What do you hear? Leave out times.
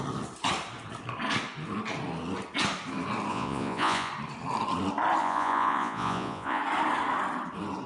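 A French bulldog and a Bichon Frise growling almost continuously in play during a tug-of-war game, with a few sharp clicks in between.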